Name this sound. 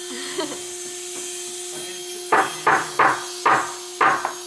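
mallet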